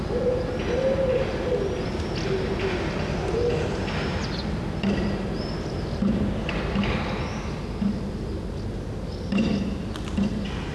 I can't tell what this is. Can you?
Soundscapes > Urban
250629 07h58 Albi Church of St. Salvy - Bells - MKE600
Subject : Recording the Church of St. Salvy with a shotgun mic aiming for the bells. Date YMD : 2025 June 29 Morning 07h58 Location : Church of St. Salvy Albi 81000 Tarn Occitanie France. Sennheiser MKE600 with stock windcover P48, no filter. Weather : Sunny no wind/cloud. Processing : Trimmed in Audacity. Notes : There’s “Pause Guitare” being installed. So you may hear construction work in the background.